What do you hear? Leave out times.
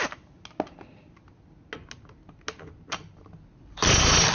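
A DeWalt XR cordless impact wrench hammering the wheel bolts of a VW Polo loose and spinning them out.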